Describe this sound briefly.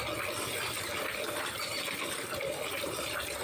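Milk squirting from a cow's teats into a partly filled plastic bucket during hand milking: a steady hiss and splash of milk streams.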